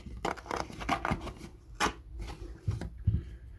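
Paper scratch cards being handled and shuffled on a table: a series of short, sharp card clicks and rustles, the loudest just after half a second in and about one and a half seconds in.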